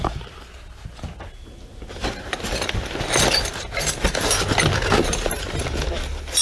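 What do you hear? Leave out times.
Rummaging under a table: sheets of paper and cardboard rustling and sliding, with a few sharp clinks of small hard objects.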